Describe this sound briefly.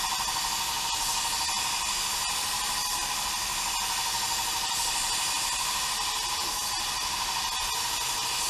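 Walcom Carbonio 360 Light HVLP spray gun with a 1.2 tip spraying clear coat at 33 psi, fan and fluid wide open: a steady air hiss.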